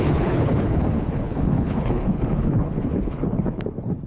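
A loud, steady rumbling noise that starts suddenly, with a single sharp click near the end.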